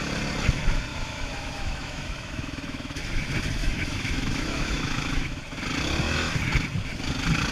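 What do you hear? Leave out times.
Yamaha WR250R's single-cylinder four-stroke engine running as the bike is ridden along a dirt trail.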